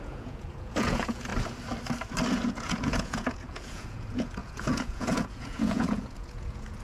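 A string of irregular crunches and knocks from moving about in dry leaves and sticks while carrying a plastic bucket that holds a rusty metal find.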